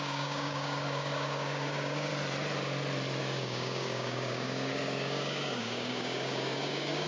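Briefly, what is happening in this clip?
Big-rig semi truck's diesel engine running hard under full load while pulling a sled.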